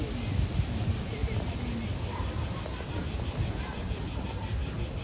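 A chorus of insects, crickets or cicadas, chirping in a steady high, fast, evenly pulsing trill, with a low rumble underneath.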